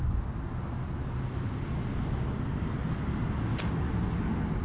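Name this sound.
golf club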